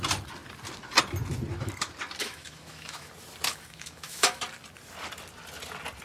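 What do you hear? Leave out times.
Scattered knocks, clicks and clatter as aluminium release pipes and flexible hoses are handled and fitted together.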